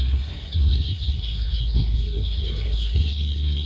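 Small birds chirping in a dense, steady, high-pitched chorus, over a low rumble that comes and goes.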